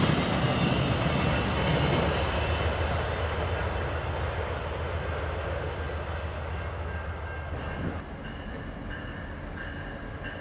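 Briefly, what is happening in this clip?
VIA Rail passenger train passing at speed.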